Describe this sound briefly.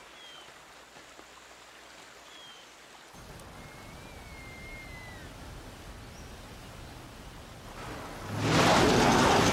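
A van's engine running with its wheel spinning in mud, the vehicle stuck.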